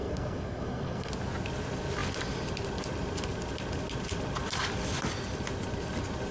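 Light scattered clicks and scrapes of a small screwdriver driving the cover screw into a metal XLR connector shell while the connector is handled, the sharpest click a little before five seconds in.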